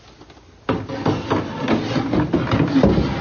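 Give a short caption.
A cabinet shelf being slid into the cabinet and onto its shelf-support clips, scraping against the cabinet sides with several knocks.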